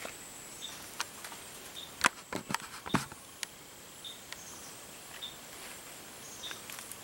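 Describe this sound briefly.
Dry leaf litter and twigs crackling and snapping underfoot, with brush rustling, as someone walks slowly through forest undergrowth; the crackles come in clusters with pauses between. A steady high insect buzz carries on underneath.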